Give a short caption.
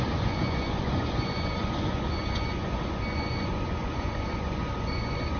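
Hyundai HX520L tracked excavator running.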